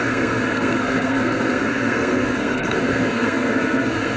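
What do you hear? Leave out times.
Steady hum of a running vehicle's engine and road noise.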